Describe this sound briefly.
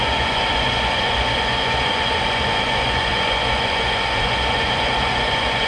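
Newly installed vent blower (inducer) motor on a Rheem-built GE power-vent gas water heater, running steadily with the burner lit: an even hum with a steady high tone over it. It sounds fine, a sign that the replacement has cured the noise of the old, failing blower motor.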